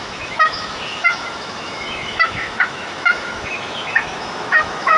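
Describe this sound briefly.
Turkey yelping.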